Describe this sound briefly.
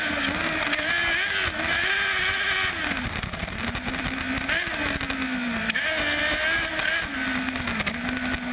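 Kart cross buggy's 600cc Yamaha R6 inline-four motorcycle engine racing, heard onboard: it revs up and drops back over and over.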